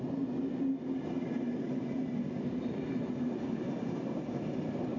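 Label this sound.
train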